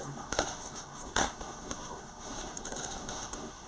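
Paper and sticker sheets being handled and peeled by hand: a few sharp clicks in the first second and a half, then a run of fine rapid crackly ticks.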